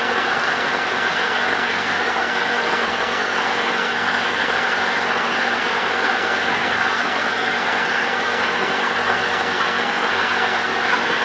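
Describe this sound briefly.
Motor running at a steady, unchanging speed: a continuous hum with several fixed tones over a hiss.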